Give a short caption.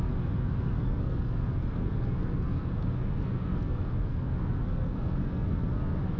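Inside the cabin of a 2021 SEAT Ibiza 1.0 MPI (80 PS, three-cylinder) at about 140–160 km/h on the motorway, slowly gaining speed. Steady low road and wind noise with the engine's drone underneath.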